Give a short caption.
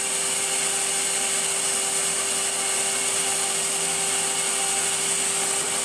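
Sawmill circular saw bench running with a steady whine while its blade cuts through timber being fed across the table.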